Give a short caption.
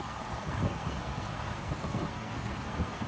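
International 7400 dump truck's diesel engine idling steadily while its hydraulics work the snowplow and dump bed.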